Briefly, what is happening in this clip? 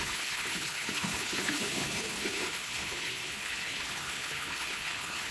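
Pork and vegetables sizzling in a wok, with soy sauce just poured in, while a wooden spatula stirs them, scraping and knocking against the pan several times.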